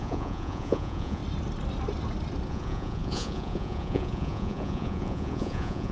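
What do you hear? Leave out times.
Steady low drone of a boat engine on the river, with a few light clicks over it.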